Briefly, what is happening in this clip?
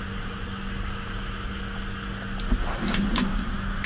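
Steady low hum with a faint hiss of background noise.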